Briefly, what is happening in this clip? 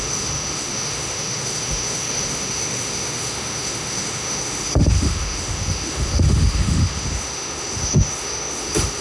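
Crickets chirping steadily at night, high-pitched and even.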